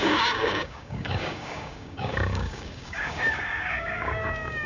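Farmyard animal calls: pigs grunting and squealing, then one long call that falls slowly in pitch near the end.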